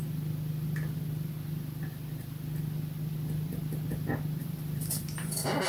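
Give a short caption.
Painting supplies being handled on a desk.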